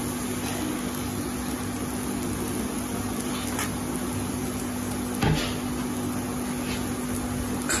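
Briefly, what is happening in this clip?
A steady low electrical hum, with a few knocks of a steel cup against a dosa tawa as batter is spread and the cup is set aside.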